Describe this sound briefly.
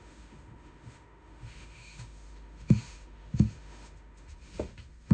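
Wooden rolling pin rolling out bread dough on a silicone mat, with hands pressing and handling the dough.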